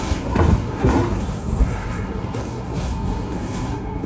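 Large quilted comforter being unfolded and shaken out, its fabric rustling and flapping twice about a second in, over a steady low background hum.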